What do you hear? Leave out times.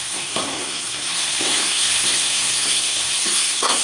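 Onion-tomato masala sizzling in oil in a kadai.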